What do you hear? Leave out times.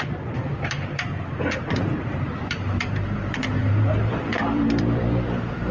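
Sharp metal clicks from a ratcheting wrench, about a dozen at uneven intervals, as it is worked on nuts among the rocker gear of a diesel engine's cylinder head.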